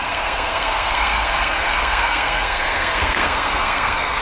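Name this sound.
heat gun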